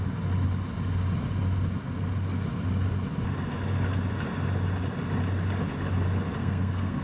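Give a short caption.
Rice combine harvester's diesel engine running steadily under load as the machine cuts through standing rice, a pulsing low engine hum with mechanical noise on top.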